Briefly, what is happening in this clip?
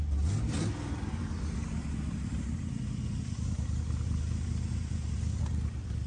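1966 Corvette's 396 big-block V8 idling steadily.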